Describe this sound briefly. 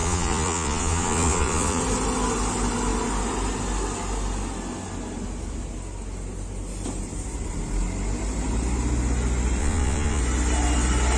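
Diesel engine of an LW180 wheel loader working, its pitch rising and falling as it revs up and down.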